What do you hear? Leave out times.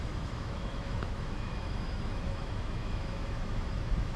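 Wind buffeting the microphone over a steady low outdoor rumble.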